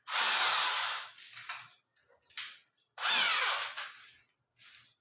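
Corded electric drill with a 10 mm metal drill bit, triggered twice and spinning free in the air, each run starting loud and winding down in falling pitch.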